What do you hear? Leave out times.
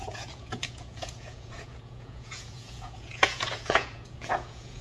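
Pages of a large picture book being handled and turned, soft paper rustles and small clicks.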